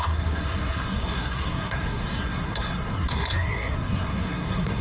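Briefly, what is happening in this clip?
A utensil knocking and clinking against a cooking pot as its contents are stirred.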